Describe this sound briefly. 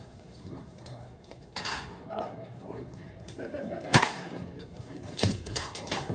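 Steel swords striking plate armour, helmets and shields in an armored combat bout: sharp metallic clanks that come irregularly, sometimes single and sometimes in quick flurries of several blows, with short lulls between exchanges.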